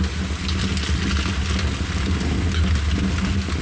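Wood fire crackling in a brick barbecue hearth during a test firing of a freshly built smoke hood: scattered small pops and snaps over a steady low rumble.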